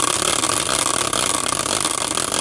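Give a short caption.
A homemade prize wheel, a caster wheel on a wooden stand, spinning freely on its axle. It whirs with a fast ticking that slows as the wheel winds down, and the sound fades gradually.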